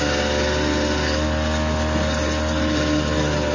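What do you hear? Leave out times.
Kitchen garbage disposal motor running steadily, a low hum with a grinding rattle, while boiling water from a kettle pours into the drain.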